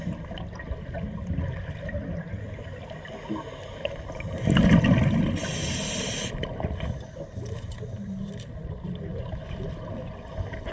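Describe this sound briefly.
Scuba diver breathing through a regulator underwater.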